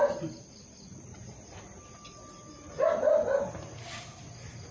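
A dog barking in short runs: a few barks at the start and another run about three seconds in.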